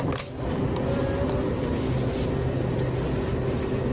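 Steady hum of a convenience store's refrigerated display case and ventilation fans. Near the start come a couple of sharp clicks as a plastic-lidded packaged meal is lifted off the shelf.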